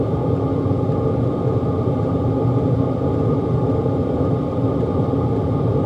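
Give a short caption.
Diesel air heater running steadily at its minimum power level, a constant whir of fan and burner with a faint steady hum.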